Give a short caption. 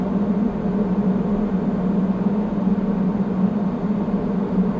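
TIG welder running with a steady buzz while metal is built up with filler wire.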